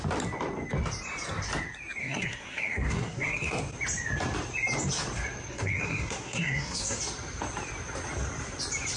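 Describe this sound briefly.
Birds chirping over and over, with scattered knocks and a low rumble of outdoor ambience.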